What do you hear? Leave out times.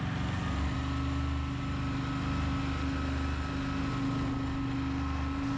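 Supercharged LS V8 driving a jet boat at part throttle.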